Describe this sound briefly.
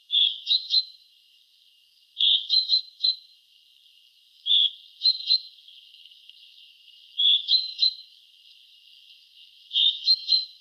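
Birds calling and chirping.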